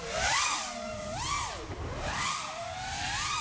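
Brushless motors of an FPV quadcopter (NewBeeDrone Smoov 2306, 1750 kV) whining, the pitch rising and falling about once a second as the throttle is worked. Each high point comes with a rush of propeller air noise.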